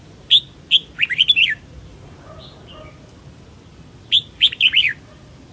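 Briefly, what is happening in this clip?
Huế red-whiskered bulbul giving its flock call.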